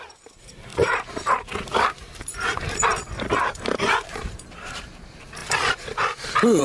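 Small white dog growling and snarling in rough play, in a string of short irregular bursts with the loudest just after the start. About six and a half seconds in comes one longer cry that bends in pitch.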